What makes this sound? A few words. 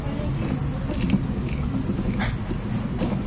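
insect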